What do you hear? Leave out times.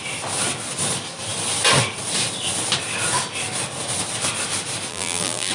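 Whiteboard duster rubbing across the board, erasing marker writing.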